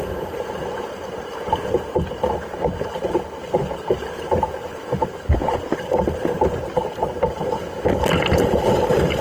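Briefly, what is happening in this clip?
River rapids rushing and splashing against the hull of a kayak, close to the water, with many short slaps of water.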